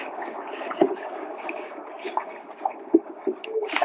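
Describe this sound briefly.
Water splashing and gurgling around a boat on the water.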